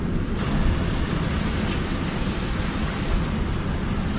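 Steady wind blowing across the microphone, with small waves washing onto a sandy shore.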